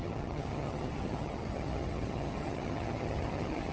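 Suzuki Jimny driving off-road: a steady rushing noise with low rumbles, with no clear engine note standing out.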